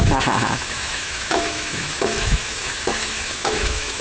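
Freshly cut potato fries deep-frying in hot oil in a metal wok, with a steady sizzle. A metal spatula stirs them, knocking against the wok about five times with short ringing clinks.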